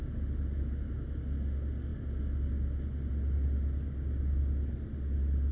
Riemst, Belgium - Boats on the Albertkanaal
On a sunny morning, two boats are passing on the Albertkanaal. In first, Figaro from Oupeye, Belgium, (MMSI 205203890, no IMO) a cargo ship, and after Phoenix from Ridderkerk, Netherlands, (MMSI: 244630907, no IMO) an engine dumper.